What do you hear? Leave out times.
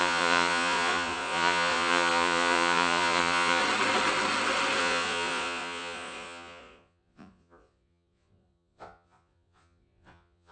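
Bosch hand blender's motor running in its chopper bowl, chopping parsley for pesto.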